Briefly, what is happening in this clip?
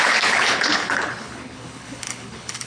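Large audience clapping in applause.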